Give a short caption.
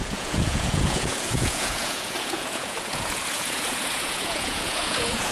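Sea water washing and lapping against a rocky shoreline in a steady hiss.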